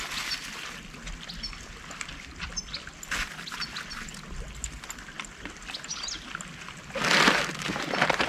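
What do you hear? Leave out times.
A dog eating at its bowl, with faint small clicks and smacks.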